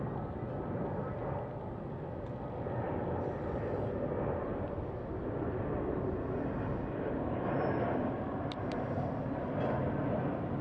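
Airbus A330-300 airliner passing low overhead on approach with its landing gear down, its Rolls-Royce Trent 700 turbofans giving a steady jet rumble that swells slightly about seven and a half seconds in. Two faint sharp clicks come about eight and a half seconds in.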